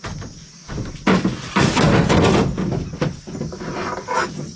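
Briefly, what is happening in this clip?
Dozens of irregular knocks and clatters, some in quick runs, over a steady high-pitched hiss.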